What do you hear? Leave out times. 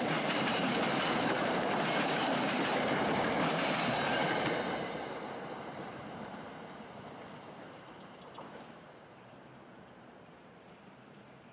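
NJ Transit Comet V passenger coaches passing close by at speed, wheels clicking over the rail joints.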